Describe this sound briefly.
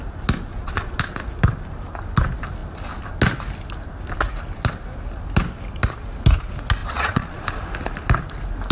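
A football being juggled with the feet.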